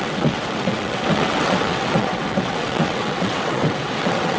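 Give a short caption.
Heavy rain beating on a vehicle's roof and windshield, heard from inside the cab: a loud, dense patter with many irregular sharper hits.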